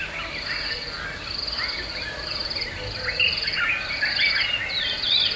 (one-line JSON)
{"title": "Malindela, Bulawayo, Zimbabwe - Dawn chorus", "date": "2014-01-26 05:31:00", "description": "Malindela dawn chorus", "latitude": "-20.18", "longitude": "28.60", "altitude": "1367", "timezone": "Africa/Harare"}